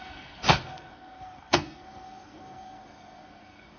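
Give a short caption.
Toshiba GV-201C open-reel video tape recorder rewinding, a steady whir of reels and tape.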